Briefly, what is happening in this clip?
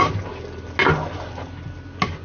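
Spoon stirring vegetables in a stainless steel pan, with irregular sharp clinks and knocks as the spoon and the pan's lid strike the metal.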